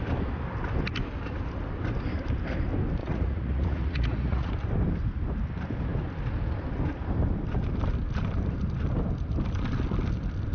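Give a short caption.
Wind rumbling on a bicycle-mounted camera's microphone while riding along a road.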